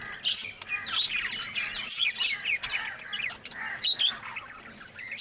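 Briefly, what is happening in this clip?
A colony of budgerigars chattering, many birds calling at once in a continuous stream of short, sharp chirps and squawks.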